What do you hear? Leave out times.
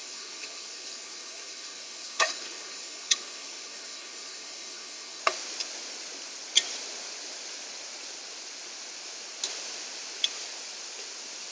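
Steady rushing of a stream and waterfall, with sharp metallic clinks of a steel ladle striking and scraping a metal cooking pot while onions are stirred. The clinks come scattered and irregular, sometimes two close together, about a dozen in all.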